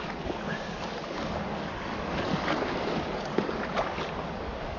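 Shallow surf washing at the shoreline with wind rushing on the microphone, broken by a few faint, brief splashes from a hooked bluefish thrashing in the shallows.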